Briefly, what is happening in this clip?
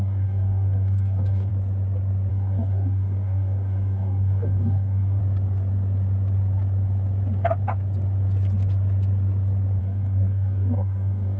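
A steady low hum throughout, with scattered knocks and clicks from handling the panels and doors of a particleboard wardrobe cabinet being assembled.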